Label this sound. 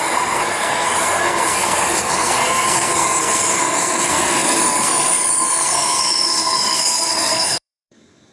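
freight train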